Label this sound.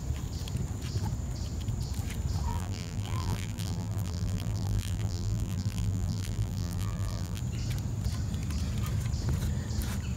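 insect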